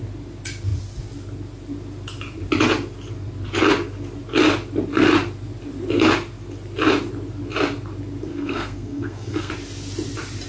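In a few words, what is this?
chewing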